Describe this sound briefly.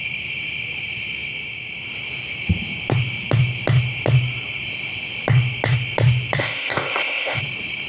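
Pine sticks being split by striking the back of a knife with a wooden baton.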